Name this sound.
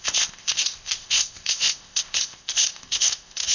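peeler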